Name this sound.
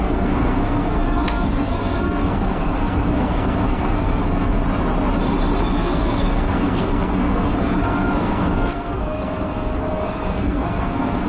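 machine hum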